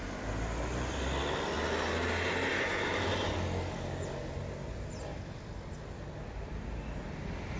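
Medium tour bus with a stainless-steel 'jetbus' (SUOS) aftermarket exhaust accelerating away: a low engine rumble under a jet-like rushing hiss that is loudest about one and a half to two and a half seconds in, then fades as the bus drives off, until the sound cuts off abruptly near the end.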